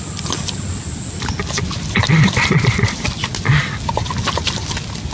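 Knife filleting a tilapia: small clicks and scraping as the blade works along the skin and flesh, with a low grunting vocal sound about one and a half to two and a half seconds in.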